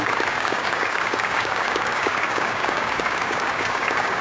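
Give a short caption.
Audience applauding.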